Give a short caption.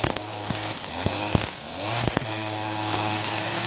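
Backpack brush cutter's engine running, its pitch rising and falling over and over as the throttle is opened and eased, while the cutting head cuts through tall, overgrown grass.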